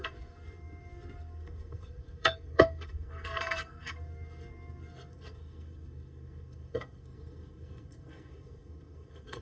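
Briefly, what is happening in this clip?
A steel tire iron clinking and scraping against the steel wheel rim of a Farmall Super A as the stuck tire bead is pried over the rim. Sharp metallic clicks and knocks come at irregular intervals.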